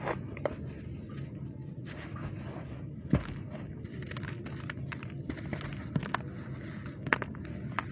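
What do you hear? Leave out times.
Hands crushing and crumbling dry clumps of compacted sand in a plastic tub: irregular crunches and crackles.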